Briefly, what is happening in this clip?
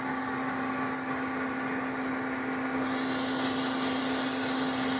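Sany crane's machinery running steadily with its air conditioning on: an even machine hum with a strong constant low tone.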